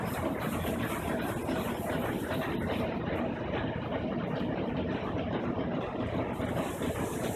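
The TSS Earnslaw's coal-fired triple-expansion steam engines running, a loud, steady mechanical clatter and thrum heard close up in the engine room.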